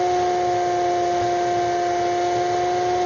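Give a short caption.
Honda Magna V4 motorcycle engine running at a steady highway cruise, with road and wind noise.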